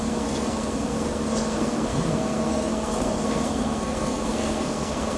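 Steady room hum with a few faint clicks.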